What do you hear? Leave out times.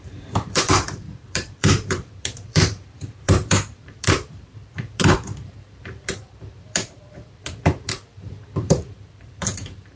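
Lock-picking.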